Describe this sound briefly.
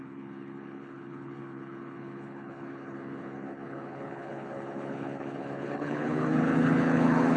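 A paramotor's two-stroke engine and propeller drone steadily.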